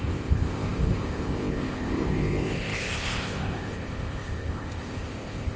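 A motor vehicle's engine passing by on the road, swelling about two seconds in and then fading, over a steady low rumble of wind on the microphone.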